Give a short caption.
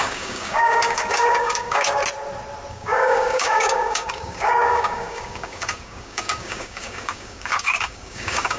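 Hunting dogs barking and baying at a wild boar in clusters of calls.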